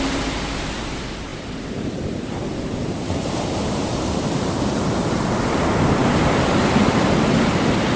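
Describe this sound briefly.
Sea rushing and splashing along the hull of a J/35 sailboat heeled under sail, mixed with wind on the microphone.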